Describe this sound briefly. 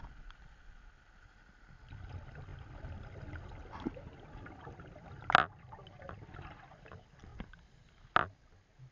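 Scuba diver breathing through a regulator underwater: a short hiss on each breath in.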